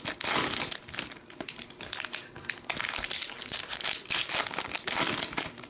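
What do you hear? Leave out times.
Foil wrappers of Panini Prestige basketball card packs crinkling and tearing as the packs are ripped open and handled by hand, in irregular bursts with short pauses.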